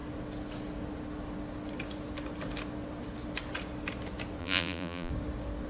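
A few scattered computer keyboard and mouse clicks, short sharp taps with gaps between them, the loudest about four and a half seconds in, over a faint steady hum.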